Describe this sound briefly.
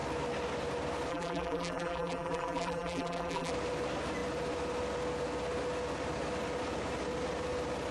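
Cab interior of an EMD GT46PAC (WDP4B) diesel-electric locomotive running at about 80 km/h.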